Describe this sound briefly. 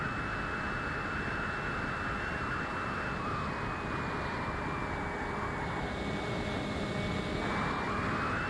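Electric motor and propeller of an RC plane whining in flight, heard from a camera on the plane, with steady wind rush.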